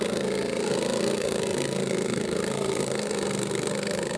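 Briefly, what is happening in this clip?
Garden tractor engine running hard at high revs under pulling load, loud, its pitch wavering up and down.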